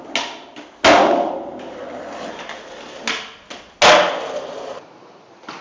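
Skateboard on concrete: a sharp clack, then a hard slap of the board landing about 0.8 s in, then rolling wheels. The same happens again about 3.8 s in, and lighter clacks follow near the end.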